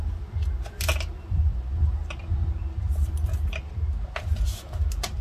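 Card stock and paper being handled on a craft cutting mat: a scattering of light clicks and taps as a paper topper is pressed down and pieces are slid about, over low bumps on the table.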